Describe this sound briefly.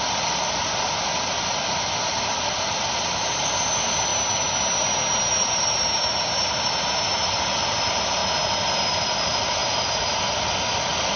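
Homemade turbocharger turbojet running on a test stand: a loud, steady rush with a high turbine whine.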